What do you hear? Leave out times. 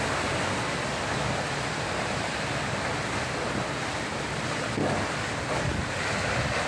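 Steady rushing noise from a burning house fire.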